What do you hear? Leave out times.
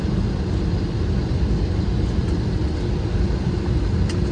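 Airbus A321 taxiing, heard from inside the cabin: a steady low rumble of the engines at idle and the wheels rolling on the taxiway.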